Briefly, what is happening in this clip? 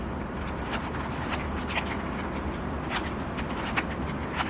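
A 3x3 puzzle cube being twisted by hand: scattered sharp plastic clicks and scraping as its layers turn.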